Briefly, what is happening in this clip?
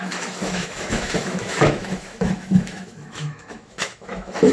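Packaging rustling as items are pulled out of a cardboard shipping box, with a few sharp knocks and clicks as things are handled.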